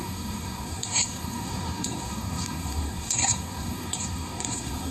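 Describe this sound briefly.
Small, scattered clicks and light metallic taps as the planetary gears and a small tool are handled in the plastic gearbox housing of a Bosch GSR 12-2 cordless drill.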